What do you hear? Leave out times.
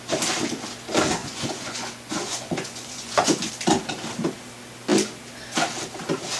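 Irregular small clicks, crackles and rustles, as of things being handled at close range, coming in denser clusters a few times.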